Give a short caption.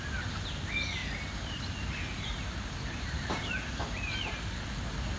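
Many short bird whistles and chirps from several birds, some sliding up or down in pitch, scattered over a steady background noise.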